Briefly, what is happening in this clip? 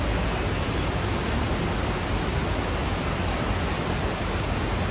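Ornamental fountain: a row of water jets and a water wall splashing down into the pool, a steady, even rush of water.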